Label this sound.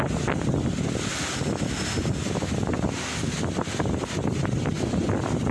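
wind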